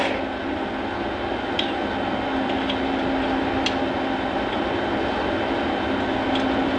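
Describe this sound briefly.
Steady mechanical hum of running refrigeration equipment.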